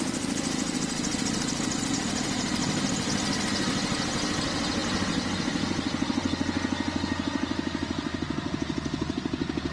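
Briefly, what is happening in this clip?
Kamov Ka-32T coaxial-rotor helicopter lifting off and flying: a fast, steady rotor beat over the high whine of its turboshaft engines.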